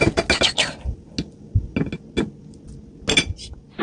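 A wooden spoon tapping and scraping on a plate: a quick run of clicks in the first second, a few scattered taps after, and one sharper knock near the end.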